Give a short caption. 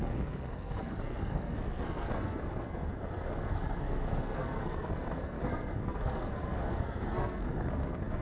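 Engine of a large radio-controlled model airplane heard from a camera on board, mixed with rushing wind on the microphone.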